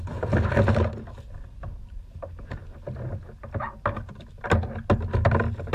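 Choppy water slapping against a plastic sit-on-top kayak's hull with a steady low rumble, joined from about two seconds in by a quick run of sharp knocks and clicks as fishing line and a freshly caught smooth-hound are handled on deck.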